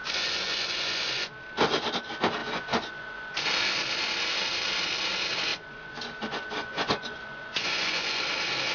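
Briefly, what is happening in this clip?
Flux-core wire-feed arc welding on scrap steel in short runs.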